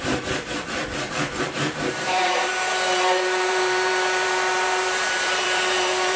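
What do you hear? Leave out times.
Carbon fibre sheet being machined: a few sharp clicks.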